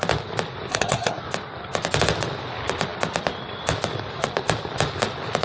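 Aerial fireworks bursting overhead: a rapid, irregular run of sharp pops and bangs, several a second, most tightly packed about one and a half seconds in.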